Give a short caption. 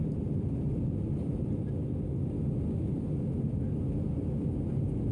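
Steady low cabin noise of an Airbus A319 in flight just after takeoff.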